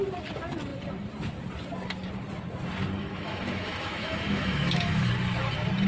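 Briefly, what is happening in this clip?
Motor vehicles running past with indistinct voices in the background, and a few sharp snips of flower stems being cut.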